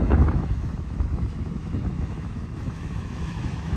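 Wind noise on the microphone over the wash of small waves breaking at the shore, heaviest in the first half second.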